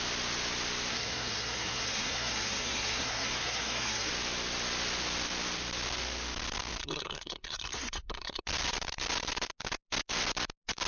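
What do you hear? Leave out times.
Loud steady hiss of radio static.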